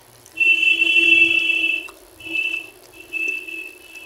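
A high-pitched, whistle-like steady tone sounds three times: one long note of about a second and a half, then two shorter ones.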